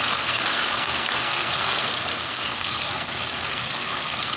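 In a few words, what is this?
frying fish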